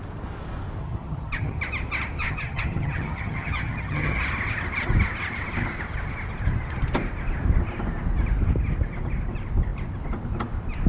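Crows cawing: a flurry of short calls a couple of seconds in and a thicker cluster around the middle, over a low steady rumble.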